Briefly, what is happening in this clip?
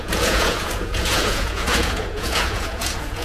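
Plastic sheet rustling in short, irregular crinkles as it is tucked over dough in a basin, over a steady low hum.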